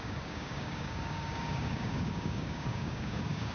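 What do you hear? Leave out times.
Ocean surf washing onto the beach, with wind rumbling on the microphone.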